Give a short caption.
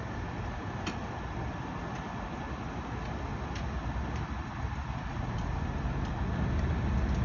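Heavy rotator wrecker's diesel engine running steadily while its winch lines lift an overturned, loaded concrete mixer upright.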